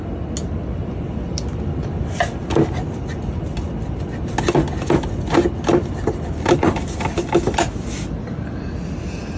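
Palette knife tapping and dabbing paint onto a birdhouse roof and against a plastic paint tray: about a dozen sharp taps in an uneven run from about two to eight seconds in, then a few lighter ones near the end.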